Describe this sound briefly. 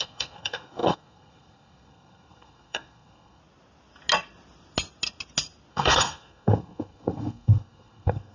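Hand tools and metal parts of a tractor's brake linkage clinking and knocking during brake adjustment. Scattered light clicks come first.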